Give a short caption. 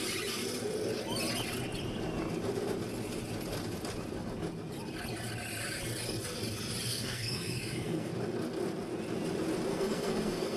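Small family roller coaster train running along its track: a steady rumble of the wheels on the rails, with brief high squeals now and then.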